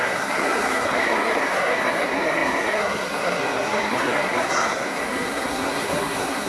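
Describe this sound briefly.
Steady mechanical whirring with wavering high whines from a radio-controlled model tipping trailer's drive as it slowly raises its load, over a constant hall hum.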